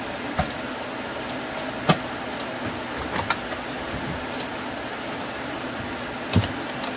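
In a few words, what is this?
computer mouse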